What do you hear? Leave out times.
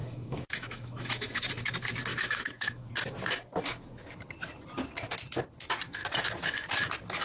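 Irregular hard plastic clicks, taps and knocks from the housing and handle of a Worx electric chainsaw being handled and set against a wooden tabletop.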